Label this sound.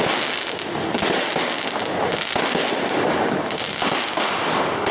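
fireworks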